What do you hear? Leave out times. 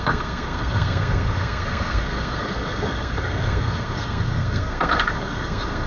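Choppy sea washing against a boat's hull, a steady low rush of water and wind. Two short knocks cut through it.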